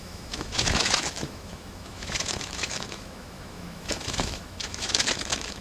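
Young sparrow wriggling its body through the folds of a pair of cotton shorts, the fabric rustling and crinkling in four short bursts.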